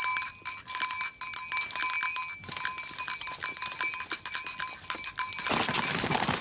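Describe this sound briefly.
A servant's bell rung by a pulled bell rope, jangling rapidly and continuously.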